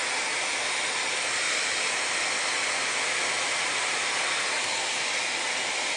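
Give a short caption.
Hand-held hair dryer running steadily on hot, blowing at close range onto a mass of 3D-printed plastic hairs to soften them for styling.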